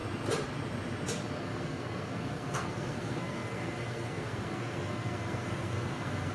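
Stoelting U431 soft-serve frozen yogurt machine running with a steady hum while frozen yogurt is dispensed. Three sharp clicks come about half a second in, just under one and a half seconds in and just past two and a half seconds in, from the cup being set on the tray and the draw handle being worked; the first is the loudest.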